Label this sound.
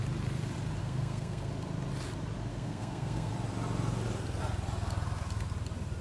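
engine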